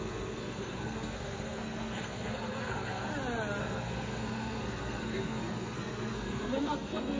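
Steady low hum of store background noise with faint, indistinct voices of people talking, heard most around the middle and near the end.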